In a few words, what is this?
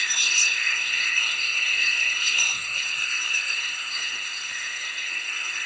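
hand bell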